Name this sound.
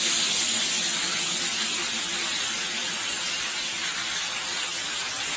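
streetcar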